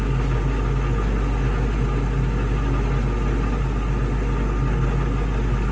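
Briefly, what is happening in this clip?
Steady low hum of background room noise, unchanging and without distinct sounds.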